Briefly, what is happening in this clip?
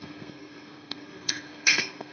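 Clear plastic packaging tray being handled and put down: a scatter of short, sharp plastic clicks and crackles, about half a dozen.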